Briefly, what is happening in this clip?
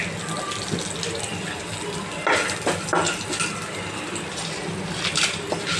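Whole spices frying in a nonstick kadai with a steady soft sizzle.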